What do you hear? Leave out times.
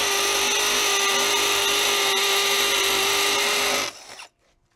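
Cordless hammer drill with a half-inch masonry bit boring into a brick pillar, enlarging a pilot hole to take a lead anchor.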